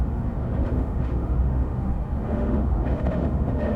Císařská louka, Pier
I was standing on old wooden pier at Císařská louka. A pier was rocking a bit nervously caused by the small waves. There is a surprise at the middle of the recording...